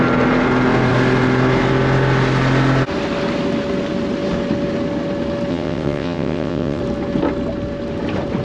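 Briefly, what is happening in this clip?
Small fishing boat's outboard motor running under way, with hull and water noise.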